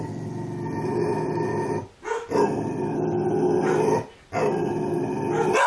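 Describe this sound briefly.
Dog growling in long drawn-out growls.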